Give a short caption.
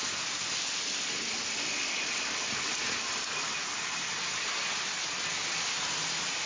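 Toy electric trains running on tinplate track.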